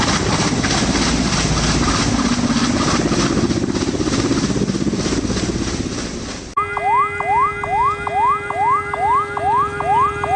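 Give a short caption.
A military helicopter's rotors and engines running as it comes in to land.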